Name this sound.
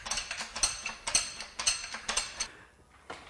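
transmission jack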